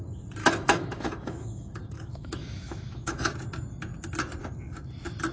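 Screwdriver blade clicking and scraping against the terminals of an air conditioner's dual run capacitor in a series of irregular sharp clicks, shorting them to discharge it; no spark or pop, as the capacitor holds no stored charge.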